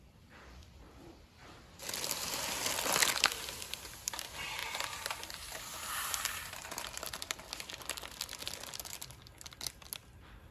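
A car tyre rolls over a plastic-bagged Warburtons Farmhouse soft white loaf and squashes it flat, the plastic bag crinkling and crackling. The noise starts suddenly about two seconds in, is loudest a second or so later, then goes on with scattered crackles that thin out near the end.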